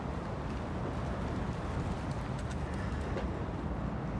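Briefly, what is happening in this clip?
Steady low rumble of a motor vehicle, with a few faint clicks.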